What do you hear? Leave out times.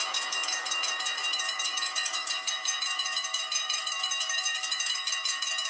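Mechanical level-crossing bells start ringing abruptly, several bells struck in a rapid, even clatter.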